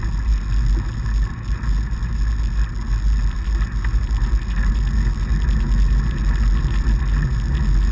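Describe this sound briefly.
Steady low rumble of riding noise as a fatbike rolls over packed snow, picked up by a camera mounted on the handlebar.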